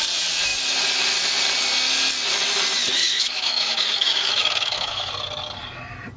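Angle grinder grinding hard against the seized steel clevis pin on a bus's front air-brake chamber pushrod. It cuts in suddenly, grinds for about three and a half seconds, then comes off the metal and winds down.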